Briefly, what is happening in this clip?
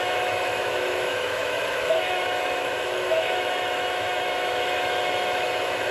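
ESU LokSound XL V4.0 sound decoder in a Piko G-scale BR 199 model locomotive, playing its 12 KVD diesel engine sound steadily through the model's speaker with the loco standing still.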